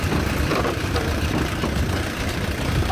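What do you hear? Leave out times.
A truck's engine runs while the truck bumps along a rutted dirt track.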